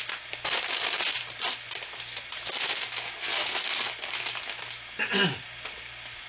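Kraft-paper-faced R13 fiberglass insulation batts rustling and crinkling as they are handled and stood against a minifridge door. The sound comes in a run of uneven bursts that stops about two thirds of the way in.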